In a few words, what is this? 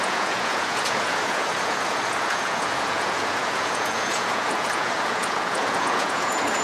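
rain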